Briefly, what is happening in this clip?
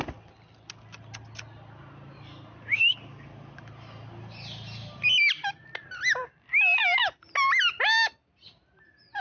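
Indian ringneck parakeets calling and chattering: bursts of quick whistled notes that sweep up and down in pitch, coming in runs with short gaps.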